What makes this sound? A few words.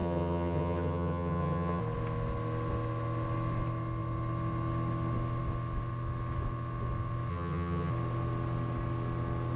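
outboard motor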